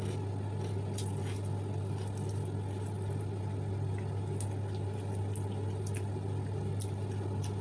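A steady low hum with a few faint clicks over it.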